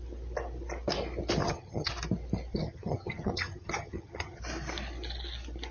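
A person chewing a mouthful of food, with many short wet mouth clicks and smacks.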